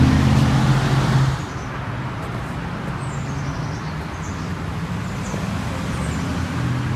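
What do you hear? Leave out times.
Low steady engine drone of road traffic.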